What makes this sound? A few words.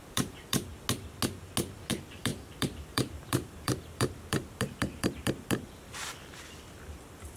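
hammering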